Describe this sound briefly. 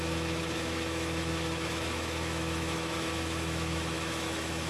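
Military 6x6 wrecker's diesel engine idling steadily.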